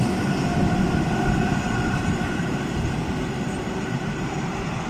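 ЭТ2М electric multiple-unit commuter train receding along the line: a steady rumble of wheels on rail with a faint whine, slowly fading.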